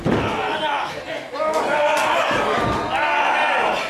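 A heavy slam on the wrestling ring about a third of a second in, followed by overlapping voices yelling around the ring.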